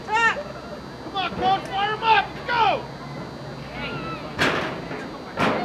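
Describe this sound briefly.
High-pitched shouts and calls from players and spectators at a girls' soccer match, short cries one after another.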